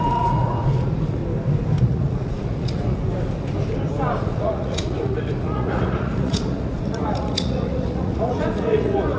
Subway Vokzalnya, Dnipro, Ukraine - Subway Vokzalnya [Dnipro]